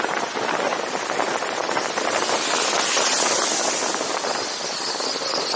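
Road and wind noise picked up by a camera mounted on the outside of a moving car, with a stream of small irregular clicks and crackles through it.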